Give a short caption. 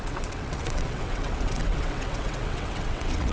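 Off-road vehicle's engine running at low speed with a steady low drone as it crawls over a rocky wash.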